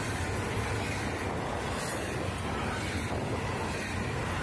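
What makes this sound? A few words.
freight train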